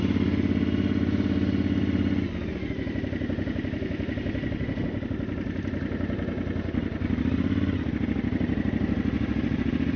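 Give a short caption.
Motorcycle engine running under way.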